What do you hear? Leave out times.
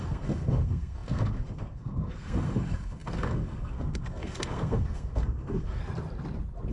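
Water slapping and lapping against the hull of a low layout boat sitting on choppy water, a steady low rumble, with a few sharp clicks and knocks scattered through.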